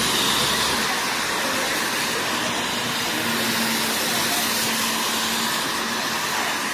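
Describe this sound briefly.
Road traffic on a wet street: steady tyre hiss from passing cars.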